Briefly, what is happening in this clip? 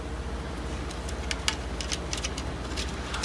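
A cat eating from a dish: faint, irregular crunching clicks from chewing, over a steady low rumble of distant traffic.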